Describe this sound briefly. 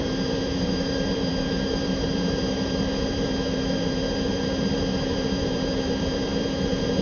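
Steady, unchanging hum with a hiss under it and a few faint, high, steady tones.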